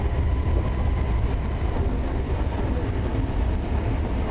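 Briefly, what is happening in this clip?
Running noise of Odakyu 8000 series car DeHa 8111, fitted with a Mitsubishi SiC-VVVF inverter: a steady rumble of wheels on rail, with faint whining tones that come and go.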